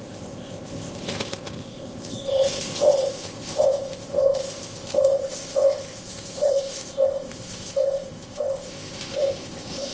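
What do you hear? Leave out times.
Narina trogon calling.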